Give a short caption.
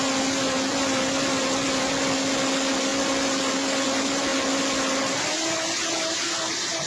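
Countertop blender motor running loud and steady on low speed, blending cut wheatgrass in water.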